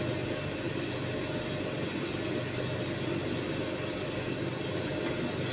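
Small drum coffee roaster running steadily: motor and fan hum under the noise of beans tumbling in the rotating drum. Near the end a brighter rushing hiss sets in as the roasted beans begin to pour out of the opened discharge door.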